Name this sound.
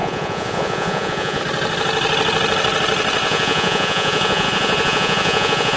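engine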